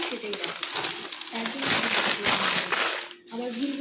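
Paper crinkling and rustling for about a second, starting about two seconds in, as the paper collage sheet is handled, over a voice talking in the background.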